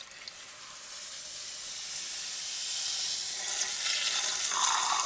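Handheld shower head spraying water into a shower tray, starting about a third of half a second in and growing steadily louder. The water is being run to leak-test the newly fitted shower drain.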